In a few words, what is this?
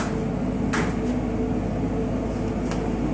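machinery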